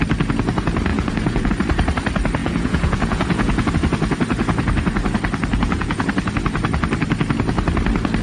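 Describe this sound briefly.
DJI Phantom quadcopter's rotors heard through the onboard GoPro, a steady low rushing buzz with a rapid flutter, as the drone lifts off and climbs.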